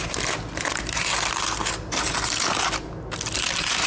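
Aluminium foil crinkling and crackling as it is peeled open by hand, in irregular rustles with a brief pause about three seconds in.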